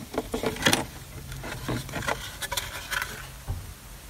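Scattered light clicks and scrapes of the cut-open plastic case of a car jump starter being handled and its two halves fitted back together.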